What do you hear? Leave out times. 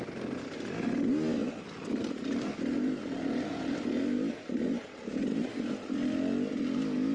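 A Beta 300RR two-stroke enduro motorcycle engine revving up and down as the throttle is worked over rough ground.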